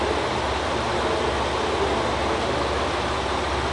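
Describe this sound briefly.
KiHa 185 diesel railcar standing at a platform with its engine idling, a steady low drone under station noise.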